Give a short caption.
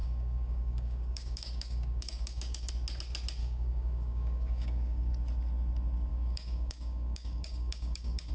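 Wooden mechanism of a UGEARS Aero Clock, a plywood pendulum clock, clicking.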